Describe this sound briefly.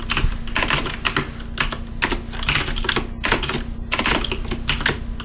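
Typing on a computer keyboard: key clicks in quick, irregular runs with short pauses between them.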